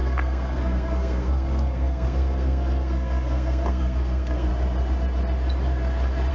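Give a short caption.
Compact track loader's diesel engine running with its reverse alarm beeping steadily.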